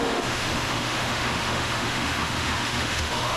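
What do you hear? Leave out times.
High-velocity pet dryer blowing air steadily through its hose onto a toy poodle puppy's wet coat.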